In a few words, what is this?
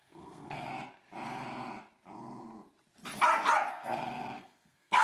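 dog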